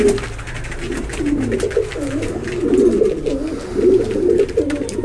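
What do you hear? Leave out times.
Many pouter pigeons cooing at once, a dense overlapping chorus of low cooing, with scattered wing flaps and light clicks.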